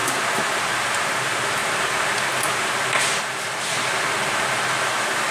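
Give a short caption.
Steady rushing noise of a fan blowing air.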